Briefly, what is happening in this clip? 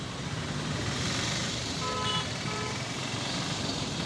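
Busy city street traffic heard from a moving vehicle: a steady run of engine and tyre noise with several short vehicle horn toots from the surrounding cars, auto-rickshaws and trucks.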